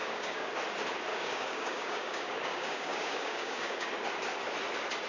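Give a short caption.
An R143 subway train departing the station and picking up speed past the platform.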